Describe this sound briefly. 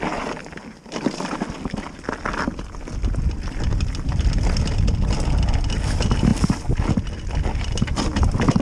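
Mountain bike riding down a rough trail: tyres on dirt and rock, with the frame and chain rattling in quick knocks over the bumps.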